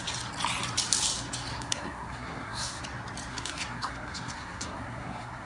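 Pugs' paws and claws pattering and clicking on a hardwood floor in scattered, irregular taps, over a steady low hum.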